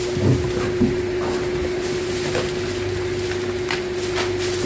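A cardboard box and paper manuals in a plastic bag being handled, with a few soft knocks and rustles, over a steady electrical hum.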